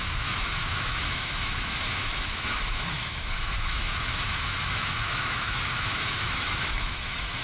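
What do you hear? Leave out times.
Wind rushing over a head-mounted GoPro in its waterproof housing, with the hiss of a kiteboard skimming choppy sea water.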